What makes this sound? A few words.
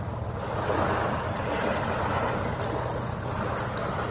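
waves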